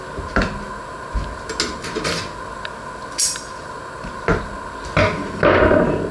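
Scattered light knocks and taps of bread slices and a knife being handled on a wooden cutting board, with a sharp click about three and a half seconds in and the heaviest knock near the end.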